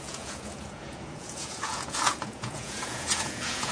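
Fish pieces being mixed with their masala and garlic marinade in a bowl: quiet at first, then from about halfway a few short wet squishes and knocks, the loudest a sharp knock near the end.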